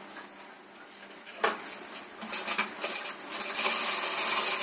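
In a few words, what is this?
sewing machine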